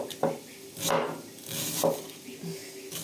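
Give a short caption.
Large kitchen knife shredding white cabbage into thin strips on a wooden cutting board.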